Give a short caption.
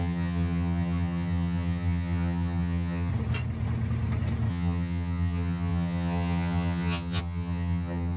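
Engine of a custom 1964 Chevrolet C10 panel truck idling steadily.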